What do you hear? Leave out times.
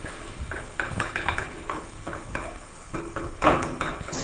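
Wooden spatula stirring and scraping chopped okra and spices in an aluminium pot, over a faint sizzle of frying.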